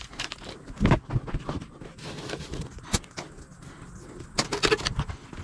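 Dry twigs, pine needles and paper crackling and crunching as they are handled for kindling, with a sharp snap about three seconds in. Footsteps crunch on dry, needle-covered ground near the end.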